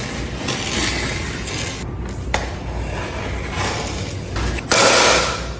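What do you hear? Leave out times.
Utility knife drawn along a wooden straightedge, scraping as it scores a thin panel, with a few small clicks.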